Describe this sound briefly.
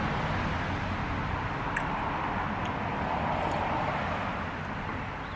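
Road traffic noise from a nearby street.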